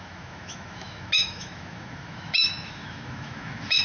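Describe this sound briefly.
Masked lapwing calling in alarm while guarding its chick.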